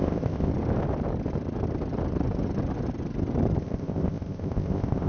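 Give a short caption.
Vehicle engine running steadily while riding over beach sand, over a continuous rushing noise.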